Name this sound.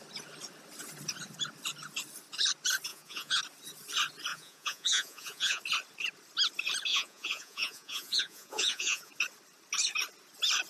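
stork chick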